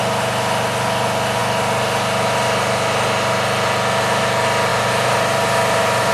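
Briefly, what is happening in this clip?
Engine-driven generator running steadily with a constant hum.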